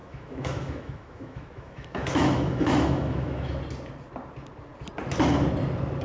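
1978 Yezdi B-type 250 cc two-stroke single being kick-started: several hard kicks, each a sharp clatter followed by a short low rumble of the engine turning over that fades away without it starting. The choke is off, the reason it does not catch.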